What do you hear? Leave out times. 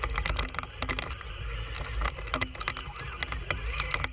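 Onboard sound from a camera on a pole mount riding a Traxxas Stampede 2WD RC truck as it drives over grass: a constant heavy low rumble with dense rattling and knocking as the truck bounces along.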